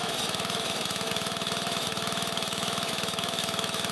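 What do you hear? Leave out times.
Small gasoline engine of a towable log splitter running steadily, a constant drone with a slightly wavering hum.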